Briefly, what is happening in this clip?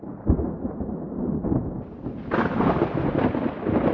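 Wind buffeting the phone's microphone: a loud, rumbling noise that swells and drops in gusts.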